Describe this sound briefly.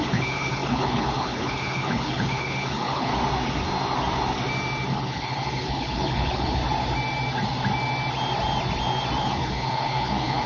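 Ender 3 Pro 3D printer running a print: a steady hum of its cooling fans, with the stepper motors giving off short high beep-like tones, often in pairs, as the print head moves.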